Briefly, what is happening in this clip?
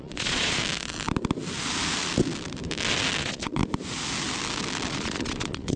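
A 1.4G consumer fireworks cake, a crackling mine to crackling spider with red strobe, firing in sequence.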